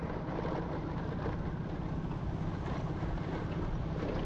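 Motorbike engine running steadily at riding speed, mixed with road and wind noise; the sound drops out for a split second at the very start.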